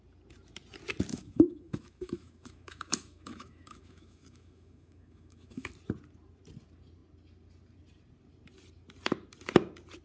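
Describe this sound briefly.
A small dog biting and pushing an empty plastic soda bottle on carpet: the plastic crackles and clicks in irregular spells.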